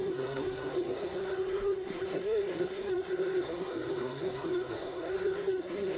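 3D printer's stepper motors running, whining with a steady tone and repeated rising and falling glides in pitch as the axes speed up and slow down.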